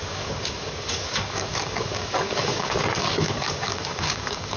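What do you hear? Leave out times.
Holland Lop rabbit chewing a cabbage leaf close up: rapid, crisp crunching clicks that come in spurts with short lulls between them.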